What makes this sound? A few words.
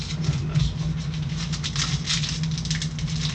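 pack wrapper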